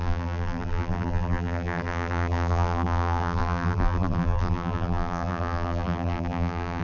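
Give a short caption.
Downtown street traffic noise: a steady wash of passing cars.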